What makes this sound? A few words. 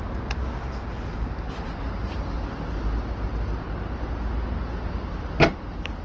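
car tailgate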